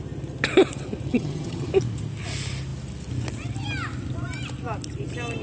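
A four-wheeler (ATV) engine running steadily at a distance, a low hum under faint voices.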